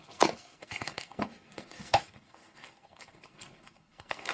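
Small cardboard figure box being opened by hand: crinkling and tearing packaging, with a few sharp snaps in the first couple of seconds. It goes quieter in the middle, then a burst of rustling near the end.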